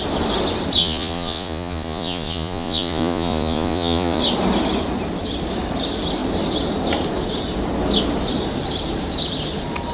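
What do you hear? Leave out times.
Small birds chirping again and again over a steady low rumble from a freight train of loaded car-carrier wagons rolling away along the track.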